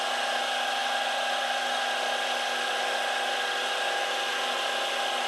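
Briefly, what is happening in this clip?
Milling machine running a 60-degree dovetail cutter through a steel blank, taking a light cut to form ratchet-wheel teeth. The sound is a steady cutting noise with a constant whine.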